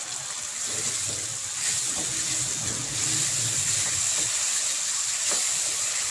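Onion, tomato and capsicum masala frying in a wok with a steady hiss, wetter just after tamarind pulp has been poured in. A wooden spatula stirs through it with a few soft knocks against the pan.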